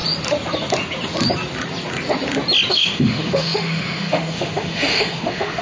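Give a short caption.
Chickens clucking softly in short scattered calls.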